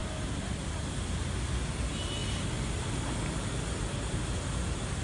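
Diesel bus engine running at low speed as the bus creeps forward: a steady low rumble.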